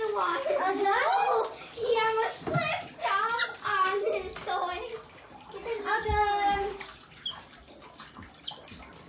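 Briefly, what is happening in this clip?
Hand-held shower spray running over a Moluccan cockatoo in a bathtub, with the cockatoo's high, chattering voice coming in several bouts over the water.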